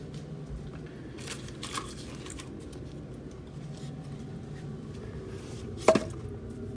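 Split firewood being handled at a fireplace: a few light scrapes and knocks, then one sharp knock with a brief ring about six seconds in, as the wood is set down.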